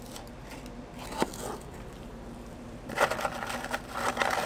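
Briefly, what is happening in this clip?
Kitchen knife chopping mango and frozen strawberries on plastic cutting boards.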